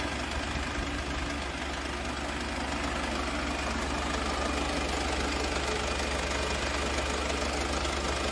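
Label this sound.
van engine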